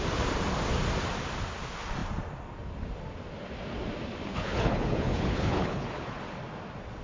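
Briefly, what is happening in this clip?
Small Black Sea waves breaking and washing on a pebble beach, rising and falling in several surges, with wind buffeting the microphone.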